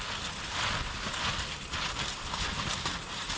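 Strong wind buffeting the tent: a steady low rumble with irregular gusty surges of hiss.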